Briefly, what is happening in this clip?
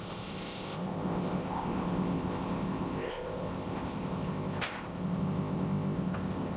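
Compressed air hissing from an air blow gun, blowing dust off the wide belt sander.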